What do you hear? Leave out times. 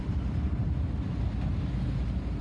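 Freight train boxcars rolling past, a steady low rumble of steel wheels on rail.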